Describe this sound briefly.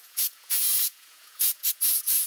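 A handheld power saw cutting a tree branch in several bursts, with a whine in each run, and the branch crackling down through leaves between the cuts.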